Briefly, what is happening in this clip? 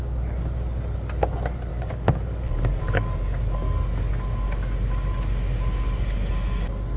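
Steady low drone of a tractor engine running in the background, with scattered light clicks and rustles as a coax cable is pushed under a rubber door seal.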